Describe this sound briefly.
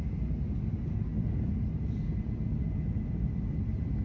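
Shinkansen train running at speed, heard inside the passenger car: a steady, loud low rumble of the running train.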